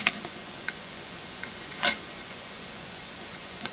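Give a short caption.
Handling of a white plastic plug-in power meter: its case halves being fitted together and the unit turned in the hands, making scattered plastic clicks and knocks.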